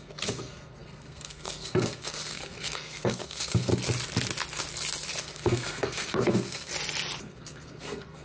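Clear plastic shrink-wrap crinkling and tearing as it is peeled off a cardboard Apple Pencil box, with several sharp knocks from handling the box. The crinkling dies away shortly before the end.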